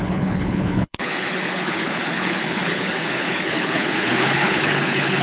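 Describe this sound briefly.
Diesel engines of large farm tractors running hard under load as two tractors pull against each other.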